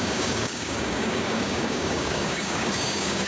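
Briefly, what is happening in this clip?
Loaded stone-train hopper cars rolling past: steel wheels on rail rumbling steadily, with frequent sharp clicks over rail joints and a thin high wheel squeal.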